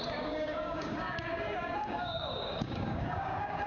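A football being kicked and bouncing, with a handful of sharp knocks spread through, amid players' shouts echoing in a large indoor hall.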